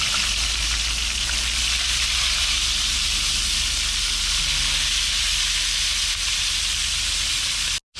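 Strong wind buffeting the microphone, a heavy low rumble, over the steady sizzle of milkfish frying in oil. The sound cuts out for an instant near the end.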